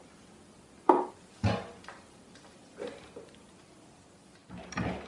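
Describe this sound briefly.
Door and handling sounds: several short knocks and clicks.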